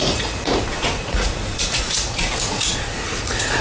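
Light clicks and metallic clinks of hand tools being handled, the sharpest one right at the start and a few more scattered through.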